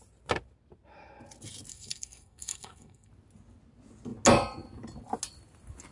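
Steel wire-mesh dog guard panels clinking and rattling as they are handled, with a series of sharp knocks and one loudest ringing metal clank about two-thirds of the way through.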